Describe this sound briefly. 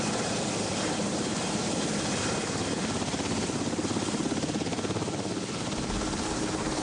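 Marine One, a Sikorsky VH-3D Sea King helicopter, running loud and close.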